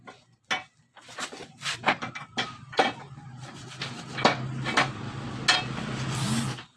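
Hand brush scraping in short strokes over the rusted steel of a Honda Supra X exhaust pipe, scrubbing off rust to show where the metal has corroded through. A steady low hum runs underneath from about two seconds in and cuts off near the end.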